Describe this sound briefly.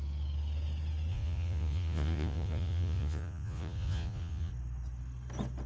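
Traxxas TRX-4 radio-controlled rock crawler driving and starting to climb a plastic slide ramp.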